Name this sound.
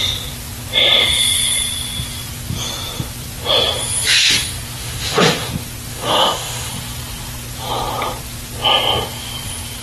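floorboards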